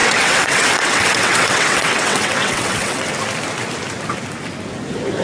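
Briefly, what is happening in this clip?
Audience applauding.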